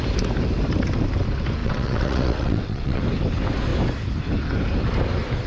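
Steady wind noise on the microphone of a mountain bike ridden down a trail, with a few small knocks from the bike.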